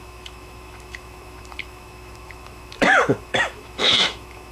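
A man coughing: three short, sharp coughs in quick succession, starting about three seconds in.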